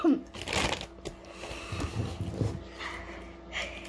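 A child coughing and clearing the throat in short bursts.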